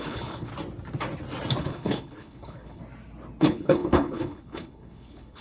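Sheet-metal side panel of a PC tower case sliding back with a scraping rattle, then several sharp metal knocks about three and a half seconds in as it comes free and is lifted off.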